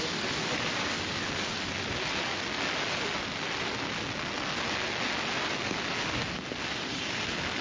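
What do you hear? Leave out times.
Heavy rain falling on an umbrella overhead and on wet pavement.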